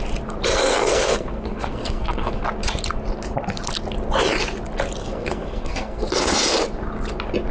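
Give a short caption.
Close-up eating sounds of pork being bitten, torn and chewed.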